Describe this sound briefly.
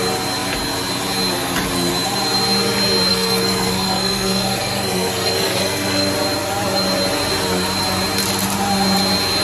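Upright vacuum cleaner running on carpet: a steady motor hum with a thin high whine.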